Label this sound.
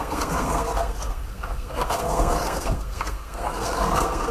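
pen drawing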